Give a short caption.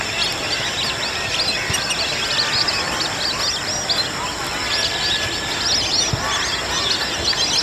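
A large flock of birds calling together, a dense chorus of many overlapping quick high chirps and whistles without a break.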